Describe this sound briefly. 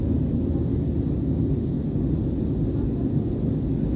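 Steady low drone of an Airbus A320 in flight, heard from a seat inside the passenger cabin: engine noise and air rushing past the fuselage, unchanging throughout.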